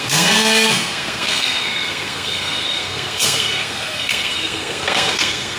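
Automatic plastic (PET) strap pallet strapping machine working. Its motor whines up in pitch and holds for under a second, then sharp mechanical clicks and clacks come several times over a faint steady high whine.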